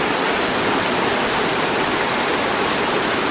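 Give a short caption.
Heavy tropical rain pouring steadily: a dense, even hiss of countless drops with no breaks or changes.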